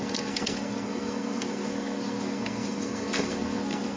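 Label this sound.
hand handling connectors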